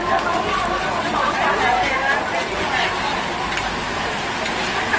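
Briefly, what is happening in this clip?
Steady background chatter of a market crowd over a griddle sizzling as sorghum and sticky-rice cakes fry in oil, with a few sharp clicks from the metal spatula and press on the iron plate.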